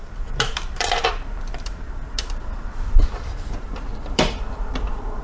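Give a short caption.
CPU heatsink with its clip-on fan being unclipped and worked off a Socket 7 processor. Scattered handling clicks.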